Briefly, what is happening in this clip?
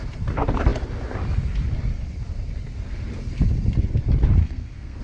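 Mountain bike descending a rocky dirt trail: a steady rumble of tyres and rattling bike, with several louder knocks as it hits rocks.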